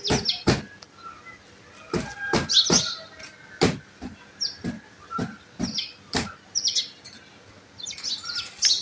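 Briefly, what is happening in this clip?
Indian ringneck parakeet giving short high chirps among many sharp clicks and taps as it climbs over the wire cage, its beak and feet gripping the bars.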